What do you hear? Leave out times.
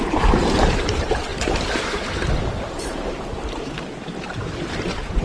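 Sea washing and splashing against the rocks at the water's edge, with wind on the microphone and scattered small clicks and knocks.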